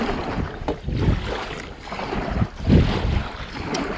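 A boat paddle stroking through lake water, with two louder strokes about a second and three seconds in, over a steady low wind rumble on the microphone.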